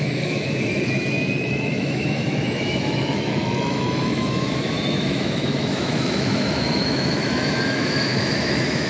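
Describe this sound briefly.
A-4 Skyhawk's jet engine spooling up on the ground start, over a steady rushing roar.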